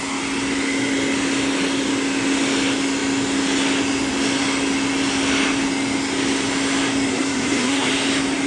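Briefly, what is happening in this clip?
Hand-held hair dryer running steadily, blowing wet acrylic paint across a canvas in a Dutch pour, with a constant motor hum under the rush of air.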